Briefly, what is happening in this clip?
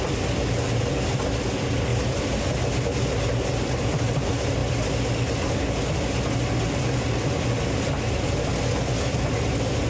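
Combine harvester running steadily at a constant engine speed, a loud unbroken machine drone with a strong low hum.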